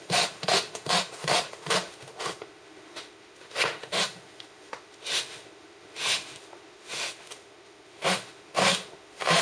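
Chef's knife slicing through a red shallot onto a plastic cutting board, each cut a short crisp stroke ending in a tap on the board. About three cuts a second at first, then slower, irregular cuts as the shallot is turned and diced fine.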